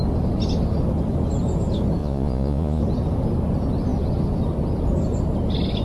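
Open-air background noise, a steady low rumble, with a few faint, short bird chirps scattered through it, the clearest near the end.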